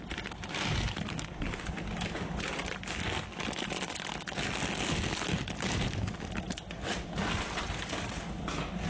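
Plastic instant-noodle packets crinkling and crackling as dry Mi Goreng noodle blocks are shaken out into a pan of boiling water. The crackling comes in uneven bursts throughout, over the water bubbling.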